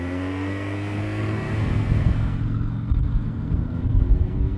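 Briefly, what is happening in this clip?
Motorcycle engine accelerating.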